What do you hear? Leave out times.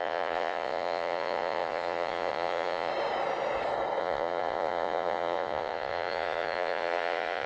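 Radio-controlled scale construction machines running: a steady mechanical whir with a faint rising and falling whine, near-constant in level.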